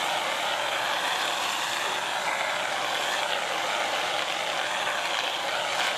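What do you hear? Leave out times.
Aerosol can of whipped cream spraying.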